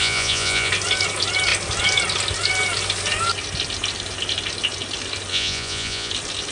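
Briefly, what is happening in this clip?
Spice-coated tuna steak pieces sizzling as they fry in oil in a large aluminium pot.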